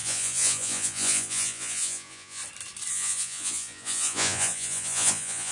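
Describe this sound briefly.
Red plastic wrapping being torn and pulled off a new motorcycle tyre by hand: a continuous run of crinkling and crackling with short tearing rips.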